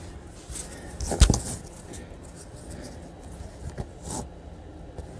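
Light handling noises on a tabletop: soft rustling and a few small clicks and taps, the sharpest about a second in, as a paper colour chart and a small plastic bag of resin drills are handled.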